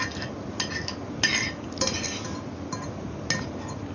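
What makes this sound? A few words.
cutlery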